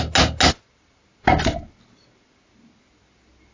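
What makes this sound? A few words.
hammer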